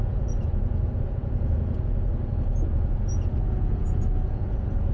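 Motor grader's diesel engine running steadily under load as the machine cuts grade, with a few light clicks about once a second.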